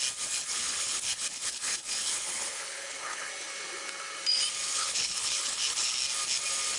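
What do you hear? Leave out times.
2x72 belt grinder running with a steady hum while a steel knife blade is hollow-ground against the belt over the contact wheel, in three grinding passes.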